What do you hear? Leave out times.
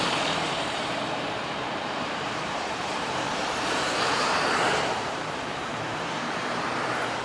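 Busy city road traffic: the engines of cars, vans and trucks running in a steady mix.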